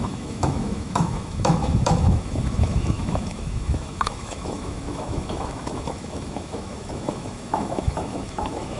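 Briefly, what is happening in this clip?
Footsteps on paving.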